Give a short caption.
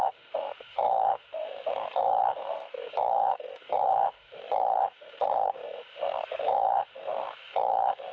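Truncate-snouted burrowing frog (Glyphoglossus molossus) giving its mating call.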